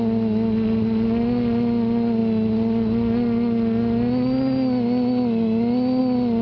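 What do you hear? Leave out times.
Quadcopter's electric motors and propellers whining steadily.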